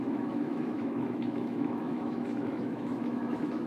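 A steady hum and hiss with a few faint light taps.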